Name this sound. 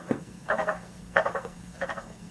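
paint marker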